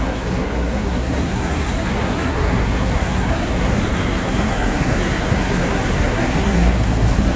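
City road traffic: cars driving past through an intersection, a steady rumble of engines and tyres.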